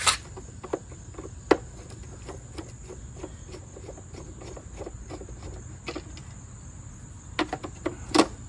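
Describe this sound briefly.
Light clicks and taps of a screwdriver turning out the screws of a motorcycle's chrome headlight trim, with a few sharper metallic knocks.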